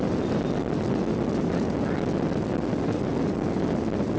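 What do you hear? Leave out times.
Cabin noise of a Boeing 737-800 on its take-off run: its CFM56 jet engines and the rush of air, a loud, steady noise that holds without a break.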